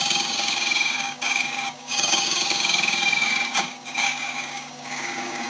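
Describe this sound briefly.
Wood lathe spinning a log while a hand-held gouge cuts into it: a steady motor hum under a rough shaving noise that swells and eases as the tool is pressed in and backed off, with brief drops in level.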